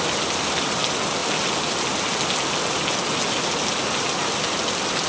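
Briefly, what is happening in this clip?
Steady heavy rain: an even hiss made of many small drop splashes, with no letup.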